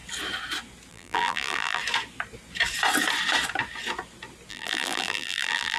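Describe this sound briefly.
Plastic parts of a robot's head being pulled apart and handled by hand.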